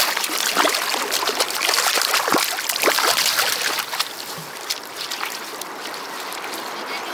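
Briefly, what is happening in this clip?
River current flowing steadily.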